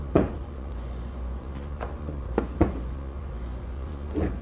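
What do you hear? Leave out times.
Soft-faced mallet tapping the cast end bell of an electric motor to seat it on the housing.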